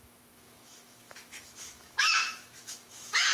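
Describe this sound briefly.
A small puppy's high-pitched play barks: about eight short, sharp yaps in little clusters.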